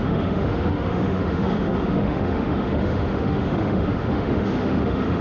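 Escalator running, a steady mechanical rumble with a faint steady hum, heard from on board while riding down.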